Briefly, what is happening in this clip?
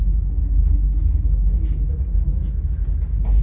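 Steady low rumble inside an aerial tramway cabin travelling along its cables.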